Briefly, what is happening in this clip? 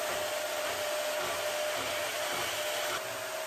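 Harbor Freight portable band saw in a benchtop table running steadily with a steady whine, its blade cutting through steel exhaust tubing.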